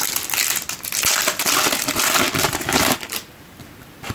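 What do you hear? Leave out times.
Foil Panini trading-card packet crinkling as it is torn open.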